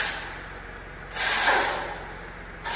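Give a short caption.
Hand-operated chain hoist being worked to lift a heavy baler.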